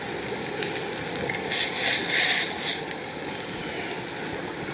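Brown trout laid into a hot frying pan on a camp stove, sizzling in a short loud rush about two seconds in over a steady background hiss.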